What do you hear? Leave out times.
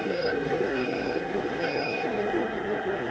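Scale sound modules of RC construction models.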